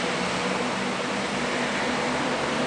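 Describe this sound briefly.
Steady hiss of rain in a city street under a continuous low hum.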